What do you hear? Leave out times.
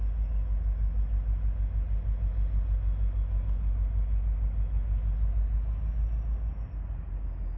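CSX GP40-2 diesel locomotive moving slowly at the head of a freight train.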